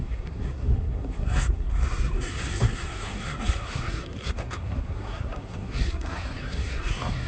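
Steady low rumble of wind and boat on open water while an angler fights a hooked sailfish on a spinning reel. Short knocks and wavering high squeals from the reel and line come and go over the rumble.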